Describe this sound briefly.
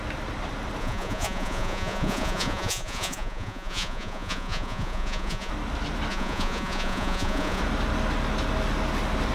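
Steady low rumbling background noise, with a few sharp clicks and knocks of metal camp cookware being handled.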